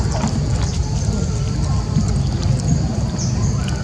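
Outdoor background with faint distant voices, a steady high-pitched hiss and a few soft clicks; there is no clear call from the monkey.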